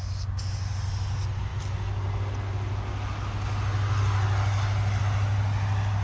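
Low, steady rumble of a heavy vehicle or train engine that swells to its loudest about three and a half seconds in. Short bursts of hiss from an aerosol spray-paint can come at the start and again near the end.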